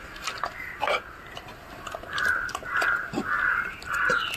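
A crow cawing: one caw at the start, then from about halfway through a quick run of about five caws, roughly two a second. Light clicks and taps sound between the caws.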